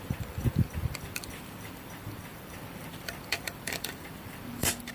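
Small metallic clicks and scrapes of needle-nose pliers gripping and working a brass bearing into a clock's metal movement frame, with one sharp, louder click near the end.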